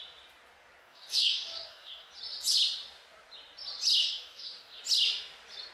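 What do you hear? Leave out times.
House sparrow chirping.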